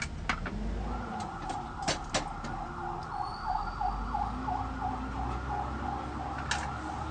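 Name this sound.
siren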